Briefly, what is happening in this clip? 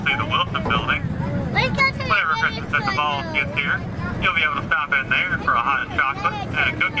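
Park tour train running, a steady low engine hum under indistinct voices of passengers.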